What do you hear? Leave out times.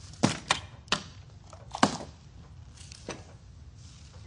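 Objects, among them a ceramic bowl, being picked up and set down on a wooden desk: a series of separate sharp knocks and clicks.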